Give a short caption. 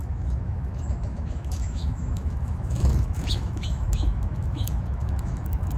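Small songbirds at a seed feeder chirping now and then: scattered short, high chirps and light clicks, over a low background rumble.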